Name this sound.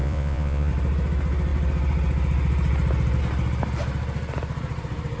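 motorcycle engine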